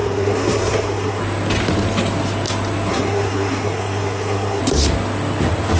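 Cardboard boxes being handled: a helmet's retail box lifted out of a corrugated shipping carton, with scattered light taps and rustles and one louder knock about five seconds in, over a steady low hum.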